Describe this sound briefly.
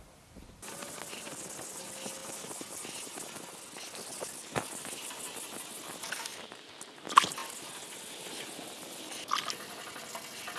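Wet sanding: sandpaper on a hand sanding pad scrubbing steadily over the wet primer of a 1950 Chevy truck fender, a final blocking pass to get the panel straight. A few short sharp knocks stand out.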